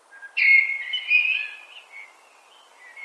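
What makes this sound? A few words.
blackbird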